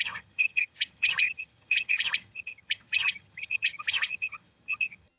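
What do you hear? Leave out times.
Male rain quail calling: short, sharp, high notes repeated rapidly, often in pairs.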